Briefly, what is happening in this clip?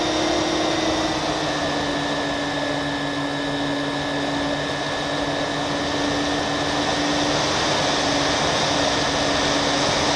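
Twin-engine FPV model airplane's motors and propellers running steadily, heard from the plane's own camera with air rushing past.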